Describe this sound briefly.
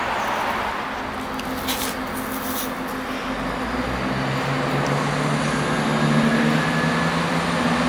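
Class 170 Turbostar diesel multiple unit pulling away under power.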